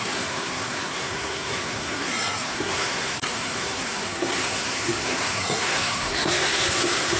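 Vegetables and tomato paste sizzling steadily in a pan while being stirred, with a few light clicks of the spoon against the pan in the second half.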